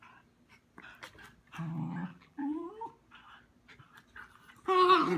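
Two dogs, one a smooth fox terrier, play-fighting with soft scuffling: a low play growl about one and a half seconds in, a short rising whine, then a loud pitched growling whine near the end.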